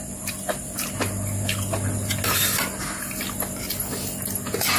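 Metal spoon clinking and scraping against a ceramic plate during eating, in scattered light clicks and short scrapes. A low steady hum comes in about a second in and lasts about a second and a half.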